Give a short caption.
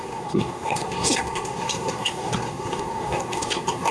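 Close-up eating sounds of boiled eggs being bitten and chewed: scattered wet mouth clicks and smacks.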